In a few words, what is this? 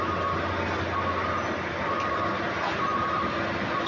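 truck horn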